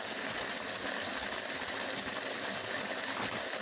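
Vegetable sabzi sizzling and bubbling steadily in a steaming kadhai on the stove.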